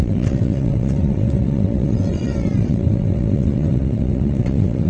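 Steady jet engine rumble heard inside the cabin of an Airbus A320-family airliner moving on the ground, with a steady hum over it. About two seconds in, a short high-pitched sound slides down in pitch for about half a second.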